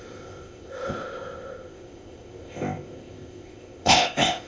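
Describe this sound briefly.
Steady low room hum.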